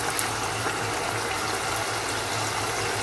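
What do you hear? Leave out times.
Chicken pieces deep-frying in hot oil in a karahi: a steady sizzle and bubbling. A few sharp clicks come through it as metal tongs lift the fried pieces out of the pan.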